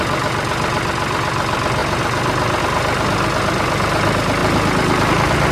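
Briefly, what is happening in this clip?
Tractor engine running steadily at low revs, a continuous low chug with small swells in level.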